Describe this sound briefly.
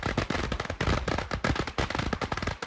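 A string of firecrackers going off.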